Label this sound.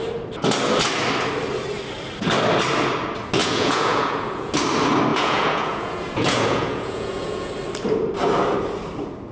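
hammer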